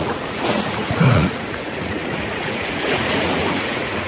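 Ocean surf washing steadily, with wind buffeting the microphone. A brief low sound stands out about a second in.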